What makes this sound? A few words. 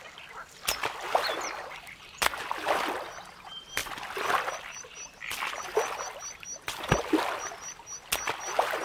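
kayak paddle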